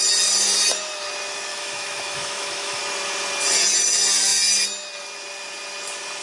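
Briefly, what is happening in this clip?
Benchtop table saw running steadily while a wooden board is fed through it, making a series of about eight short cuts as corners are trimmed off. Each cut is a louder burst of blade-through-wood noise over the steady whine of the motor.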